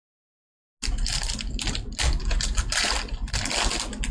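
Stiff Topps Chrome baseball cards being flipped and slid against each other by hand, making a quick, irregular run of clicks and taps that starts about a second in.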